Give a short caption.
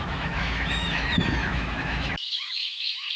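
A dense chorus of many birds calling over one another.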